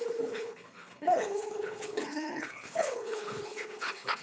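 A dog making three long, Chewbacca-like moaning calls. Each call slides down in pitch and then holds steady for about a second, with short breaks between them.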